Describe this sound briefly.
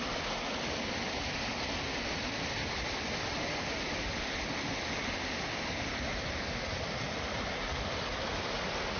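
Muddy storm runoff rushing down a dirt slope.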